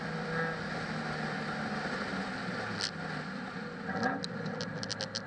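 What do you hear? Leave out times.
Proton Savvy's 1.2-litre Renault D4F four-cylinder engine at racing revs on a time-attack lap.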